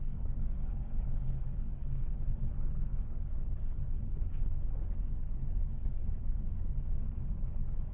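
Steady low rumble and hum of room background noise, picked up by the Kodak Zi8 pocket camcorder's built-in microphone as it pans around the room.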